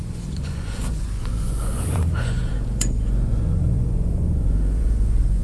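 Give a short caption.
Deep, low rumbling drone that swells steadily louder, with a few faint clicks and rustles over it.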